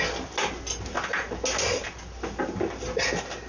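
A man breathing hard in short, irregular gasps and pants, a few of them sharp and loud.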